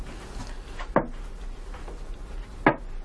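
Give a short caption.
Game pieces clicking as they are set down and moved on a board.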